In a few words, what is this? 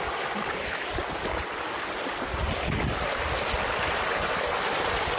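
stream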